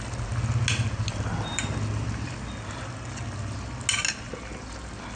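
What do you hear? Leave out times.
Metal spoon stirring through thick squid-ink adobo sauce on a ceramic plate, with three sharp clinks of spoon on plate.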